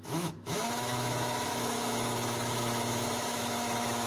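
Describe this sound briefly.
Cordless drill boring screw holes into the house wall.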